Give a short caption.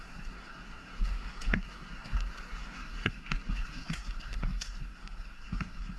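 KTM 300 XC two-stroke enduro motorcycle being ridden off-road.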